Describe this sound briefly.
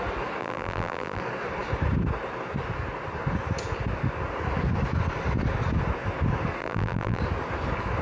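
Air buffeting the microphone in an irregular low rumble over a steady hiss.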